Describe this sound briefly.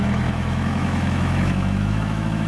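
Compact tractor's engine running while it works a front loader.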